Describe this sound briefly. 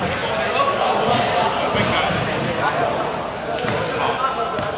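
Indoor basketball game in a large, echoing hall: the ball bouncing on the wooden court, sneakers squeaking in short high chirps, and indistinct voices of players and spectators.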